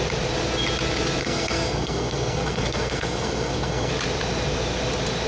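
Light keystrokes on a computer keyboard: a scattering of sharp clicks at uneven intervals over a faint steady hum.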